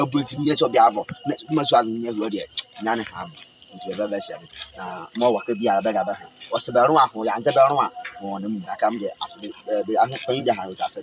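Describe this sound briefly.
A steady high-pitched chorus of night insects such as crickets, running unbroken, with people talking over it in bursts.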